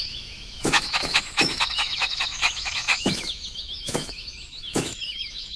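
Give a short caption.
Small birds chirping and twittering throughout as garden ambience.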